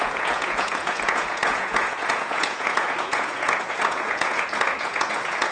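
Wedding guests applauding, many hands clapping at once in a steady, dense patter.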